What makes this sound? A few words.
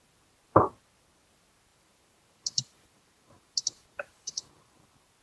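computer mouse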